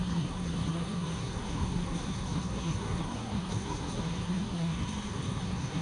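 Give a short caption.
Boeing 737-800 jet noise.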